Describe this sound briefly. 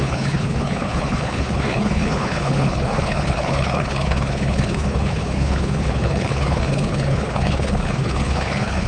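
Helicopter turbine engine and rotor running, a loud steady drone with a low beat.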